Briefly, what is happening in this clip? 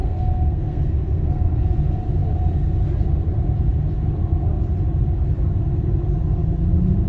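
Dubai Metro Red Line train running between stations, heard from inside the carriage.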